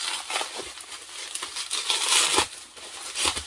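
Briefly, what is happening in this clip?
Plastic bubble wrap crinkling and rustling as it is pulled apart and unwrapped by hand.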